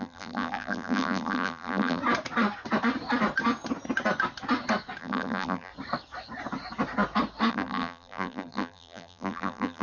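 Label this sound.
duck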